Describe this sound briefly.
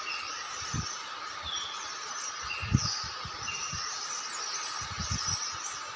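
Forest ambience: birds repeating short, falling chirps at two pitches over a steady insect drone.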